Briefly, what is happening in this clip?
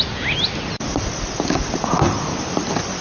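Brush-country wildlife.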